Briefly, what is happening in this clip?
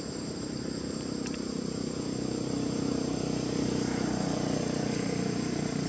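Steady high-pitched drone of forest insects.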